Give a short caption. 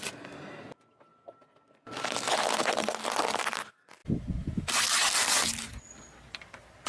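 A car tyre rolling over and crushing brittle things, a hard-candy lollipop and wafers among them.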